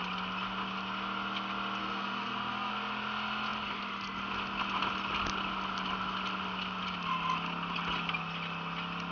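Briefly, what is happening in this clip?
Dirt-track Pure Stock race car's engine heard from inside the cockpit.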